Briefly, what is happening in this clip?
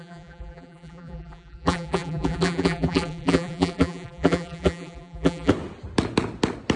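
A 98-shot firework cake firing.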